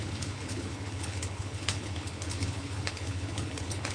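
Rava uttapam batter sizzling on a hot tawa: scattered small crackles and pops over a steady low hum.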